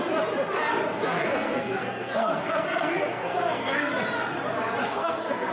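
A man laughing and saying "I'm sorry", then the steady chatter of many people talking in a large, busy room.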